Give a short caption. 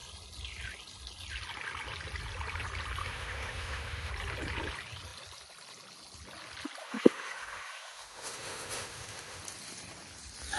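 Shallow rocky creek trickling over stones, with uneven low rumbling noise on the phone's microphone.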